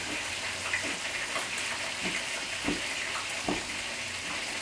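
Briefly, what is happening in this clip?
Chicken tenders frying in a skillet of shallow oil, a steady sizzle, with a few soft knife taps on a cutting board as ham is chopped.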